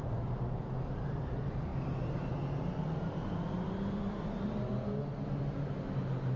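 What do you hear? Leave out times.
Motorcycle engines running steadily as the bikes ride through a rock road tunnel.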